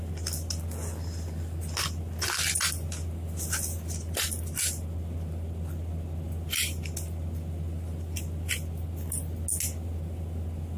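Hands unwrapping a small gift: packaging crinkling and a small jewellery box being handled and opened, in scattered sharp clicks and crackles that are busiest about one and a half to four and a half seconds in, over a steady low hum.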